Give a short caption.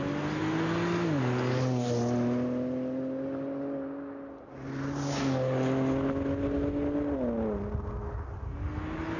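Exhaust of an Infiniti Q50's 3.0-litre VR30DDTT twin-turbo V6 through a Fast Intentions cat-back with 10-inch sport mufflers, in four hard acceleration runs past the listener. Each run is a rising engine note broken by upshifts, where the pitch drops and climbs again.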